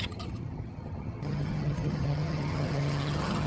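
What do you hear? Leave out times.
Road traffic.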